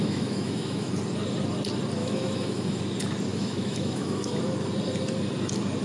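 A steady low rumble runs throughout, and a few short, sharp clicks come about every second and a half: mouth sounds of someone chewing roast chicken.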